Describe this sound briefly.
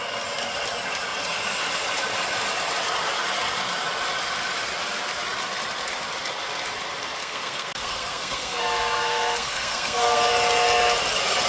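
Sound system of a Lionel Line Chief 44-tonner O-scale model diesel locomotive running: a steady diesel engine sound over the rumble of the train rolling on the track.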